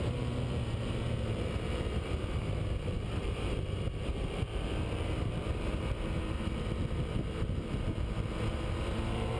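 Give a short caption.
Ducati 1198S's L-twin engine running hard under way, its pitch rising and falling with throttle and gear changes, over a constant rush of noise.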